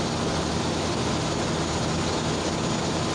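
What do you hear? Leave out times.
Ship's main engine, an in-line multi-cylinder diesel, running steadily in its engine room: a loud, even machinery noise with a thin high whine running through it.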